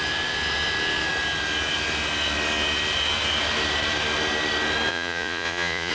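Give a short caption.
Tricopter's three brushless electric motors and propellers whining in flight, the pitch wavering up and down as the throttle is worked.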